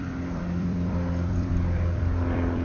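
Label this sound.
airplane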